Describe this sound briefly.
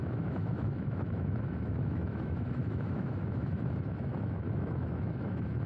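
Heavy wind buffeting the microphone from a moving vehicle, mixed with road noise, steady and loud throughout, with a faint steady whine above it.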